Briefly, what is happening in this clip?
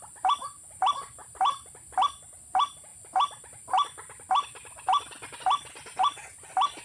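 Waterhen calls.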